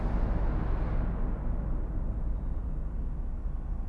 Court-St.-Étienne, Belgique - Inside the bridge
Inside a concrete bridge, the sound of the tires scrubing the road. As it's complicate to understand, just know a concrete bridge is empty, and I'm just below the road. In fact, it's here the real sound of the life of a road, from inside.
Belgium, 8 April 2016